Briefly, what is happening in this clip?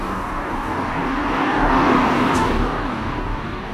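Street traffic: cars and a motor scooter passing one after another, about five rising and falling swells of engine and tyre noise over a steady traffic hum.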